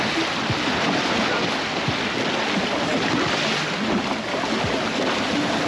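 Water churning and splashing around a jet car in the shallows, with wind buffeting the microphone, over a low steady hum from the jet car's engine.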